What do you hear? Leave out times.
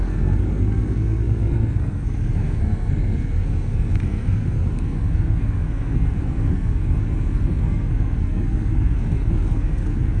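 Motorcycle engines with heavy wind rumble on a helmet-mounted microphone at road speed.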